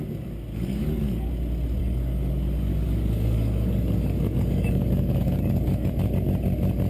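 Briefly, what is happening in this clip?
Rally car engines running close by.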